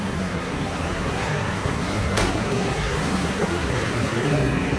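Street traffic noise: a continuous rumble of passing engines, with a steady low engine hum in the first second or so and a single sharp click about two and a half seconds in.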